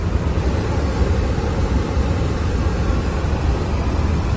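Steady road noise and low engine rumble inside a moving 2017 Hyundai Tucson.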